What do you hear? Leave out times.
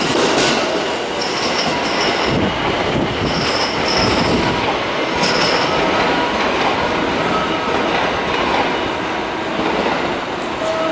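JR West stainless commuter electric train running past close by: wheel-on-rail rumble and clatter.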